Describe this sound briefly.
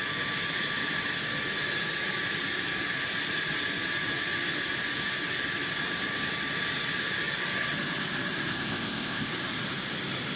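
F-16 jet engine running at idle on the ground: a steady hiss with a high whine held on a few tones.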